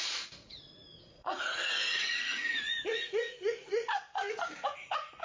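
A woman laughing hard. First a sharp breath in, then a high squeal held for over a second, then a run of rapid laughing bursts, about three a second.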